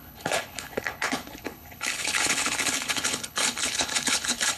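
A few sharp clicks, then from about two seconds in a fast, steady rattle of a seasoning shaker being shaken, garlic powder going onto meat.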